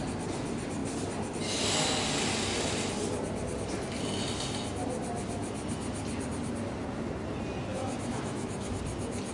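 Green colour pencil scratching faintly on a workbook page as it fills in a small drawing, louder for a stretch starting about one and a half seconds in and again briefly about four seconds in.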